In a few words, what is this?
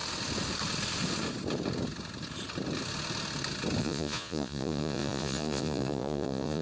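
car engine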